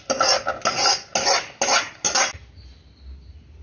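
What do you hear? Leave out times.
Steel spoon and ladle clinking against stainless-steel vessels as a bowl is emptied into a pot of milk, in several short clusters of knocks.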